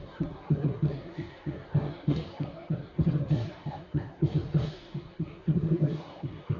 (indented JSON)
{
  "title": "拱天宮, 苗栗縣通霄鎮 - In the square of the temple",
  "date": "2017-03-09 10:30:00",
  "description": "In the square of the temple",
  "latitude": "24.57",
  "longitude": "120.71",
  "altitude": "6",
  "timezone": "Asia/Taipei"
}